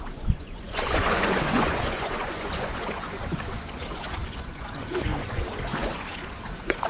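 Kayak paddle strokes through calm lake water: the double blades dipping, splashing and dripping, with water rushing along the hull. The water noise comes in sharply about a second in and carries on steadily.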